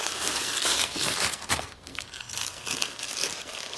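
Paper burger wrapper crinkling as it is unfolded, busiest in the first two seconds and softer after that.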